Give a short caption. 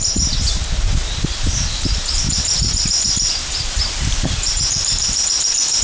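Outdoor ambience.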